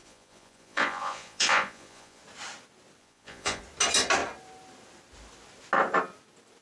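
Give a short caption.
A kitchen knife and a herring being worked on a wooden cutting board during gutting and cleaning. Faint rapid scraping comes first.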